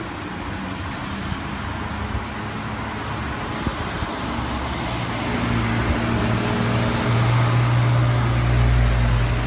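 Black Ferrari 458 Italia's V8 running at low revs as the car drives slowly past, its low engine note growing louder as it goes by and then easing off, over light street traffic.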